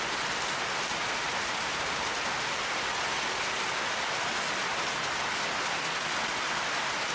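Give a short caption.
Steady rain falling, with two low rolls of thunder.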